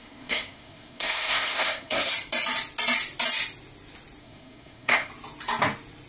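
A spoon stirring and scraping in a cooking pot, with sharp clinks against its sides: a longer scrape about a second in, a quick run of short strokes after it, then a few separate knocks.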